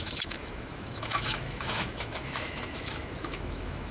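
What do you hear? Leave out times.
Metal tongs clacking and scraping against a small folding camp stove.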